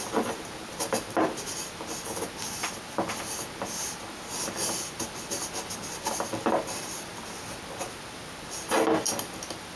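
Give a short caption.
Fingers handling a stemless wine glass and rubbing fiberglass drywall mesh tape down onto it, with scattered light scratches and taps.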